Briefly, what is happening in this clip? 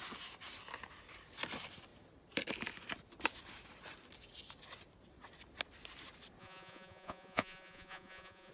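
Nylon knife sheath rustling and scraping as it is handled, with a few sharp clicks.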